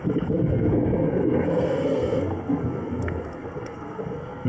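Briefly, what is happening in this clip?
Underwater sound picked up by the camera: a steady faint hiss.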